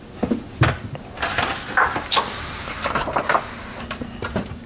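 Handling noise as the phones are moved about: a string of irregular light clicks and knocks.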